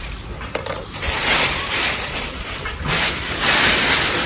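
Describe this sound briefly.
Rustling and handling noises in uneven bursts.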